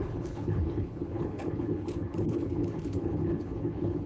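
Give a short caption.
Light scattered clicks and taps of kitchen utensils and cookware being handled, over a steady low hum.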